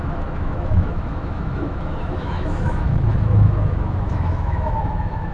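Engine and road noise of a petrol-engined TVS King auto-rickshaw (bajaj) under way, heard from inside its open cabin: a steady low rumble.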